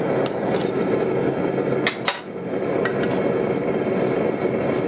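Propane gas forge burner running steadily, with a few light metal clinks and one sharp clank a little over two seconds in as the steel billet is handled on the metal bench.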